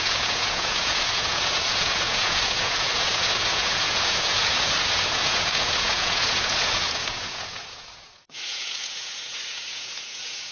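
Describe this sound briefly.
Date paste sizzling in ghee in a non-stick karahi as it is stirred with a spatula, its water cooking off.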